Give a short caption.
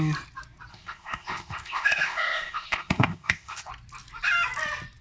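Chickens clucking.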